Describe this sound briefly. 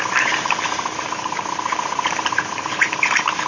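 A cloth rag rubbed briskly back and forth along PVC conduit, a steady scratchy rustle with many small ticks. The rubbing warms the plastic by friction to make it pliable for bending.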